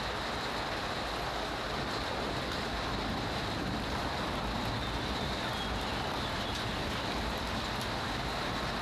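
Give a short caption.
Steady rain falling, with a few sharp drip ticks.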